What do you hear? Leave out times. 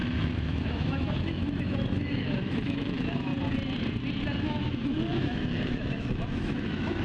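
Motorcycle engines running on a road-racing circuit, a continuous loud din.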